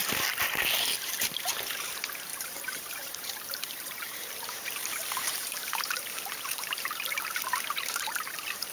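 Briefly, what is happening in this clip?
Shallow creek trickling and babbling over stones and debris, a steady fine crackle of running water.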